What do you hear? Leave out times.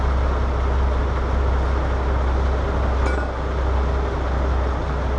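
MAN D2866LF inline-six turbo diesel idling steadily on its first start after a rebuild, with a deep, even hum.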